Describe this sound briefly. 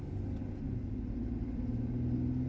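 Car engine and road noise heard from inside the cabin while driving, a steady low rumble.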